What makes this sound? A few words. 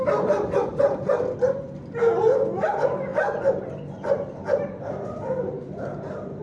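dog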